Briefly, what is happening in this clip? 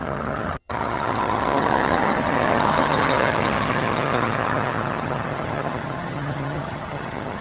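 An SUV driving past on the street.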